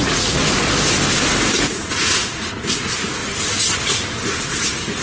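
Nylon shell of a mont-bell down sleeping bag rustling as it is shaken out and spread on a sleeping pad, with one sharp click a little under two seconds in; the rustling is quieter after that.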